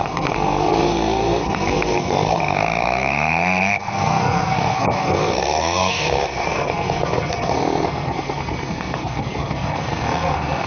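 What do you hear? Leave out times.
Vintage trials motorcycle engine picking through an obstacle section, revving up and down in repeated blips of throttle with steadier low running in between.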